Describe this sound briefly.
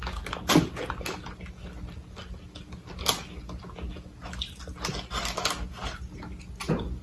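Crunching and chewing of crisp hard-shell corn tacos.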